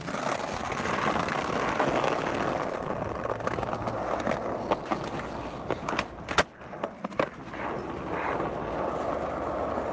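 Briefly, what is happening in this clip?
Skateboard wheels rolling on asphalt, a steady rolling rumble, broken by a few sharp clacks of the board.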